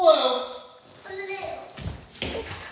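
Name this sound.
handling noise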